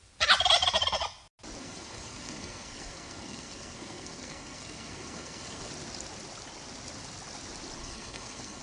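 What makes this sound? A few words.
turkey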